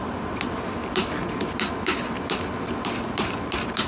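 A spoon clicking lightly against the side and rim of a tall container about a dozen times, at an uneven pace of two or three a second, as foam is scooped out of fermenting soy milk.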